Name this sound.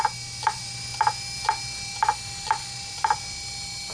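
hard drive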